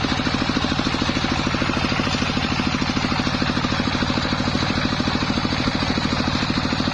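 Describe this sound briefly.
Homemade belt-driven circular sawmill ripping a coconut palm log, with its drive engine running steadily under load and the blade cutting.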